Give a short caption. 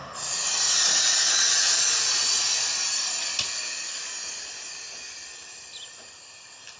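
Hunslet diesel shunting locomotive running.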